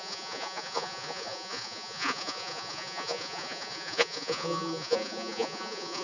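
Steady chorus of insects, a continuous high-pitched buzz. About three and a half seconds in there is a sharp click, and just after it a short, low, voice-like call.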